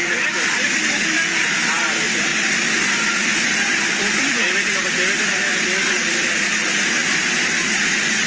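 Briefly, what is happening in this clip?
Loud, steady rush of water pouring through open dam spillway gates, with faint voices underneath.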